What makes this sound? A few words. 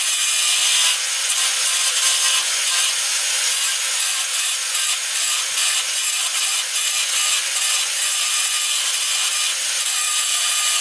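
angle grinder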